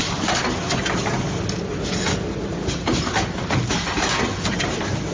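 Soap bar wrapping machine running: a steady mechanical clatter, with sharp clacks about once a second from its moving parts.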